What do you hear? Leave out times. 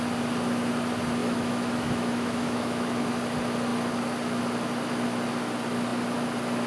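Goodman packaged heat pump starting up in heat mode in very cold weather.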